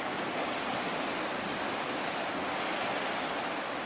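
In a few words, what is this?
water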